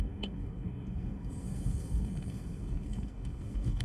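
Steady low rumble of road and engine noise heard from inside a moving car, with a few faint clicks.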